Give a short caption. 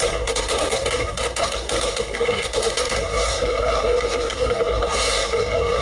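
Mitsubishi Lancer Evolution X's turbocharged four-cylinder with an aftermarket performance exhaust, held at high revs in a steady drone while the exhaust pops and crackles rapidly.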